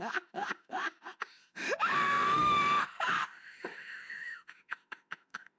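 Rapid, rhythmic laughter, then a loud, high-pitched shriek of laughter about one and a half seconds in that lasts about a second, trailing off into breathy giggles.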